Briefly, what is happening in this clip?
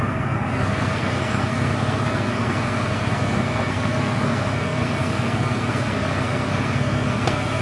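Off-road 4x4 engine running steadily at an unchanging speed.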